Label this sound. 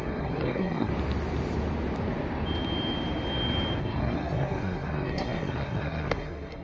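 fare gate reader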